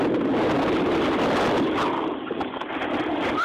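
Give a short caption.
Loud, steady rush of wind buffeting the camera microphone during a snowboard run, with a few brief rising squeals over it.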